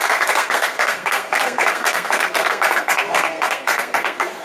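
Small group of spectators clapping and applauding after a squash rally ends, the claps thinning out and fading near the end.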